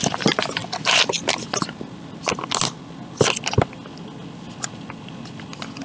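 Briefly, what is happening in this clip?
Plastic card sleeves and card packaging crinkling and rustling as trading cards are handled and slid into sleeves, with scattered sharp clicks. It comes in irregular bursts with a few short pauses.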